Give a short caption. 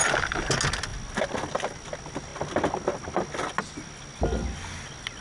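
Quick clicks, clinks and knocks on a bass boat's deck as a caught bass and tackle are handled.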